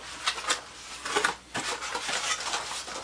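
Plastic wrap and packing material rustling and crinkling as hands dig the parts out of a printer's styrofoam packing. It comes as a string of short crackles and scrapes, busiest at the start and scattered after that.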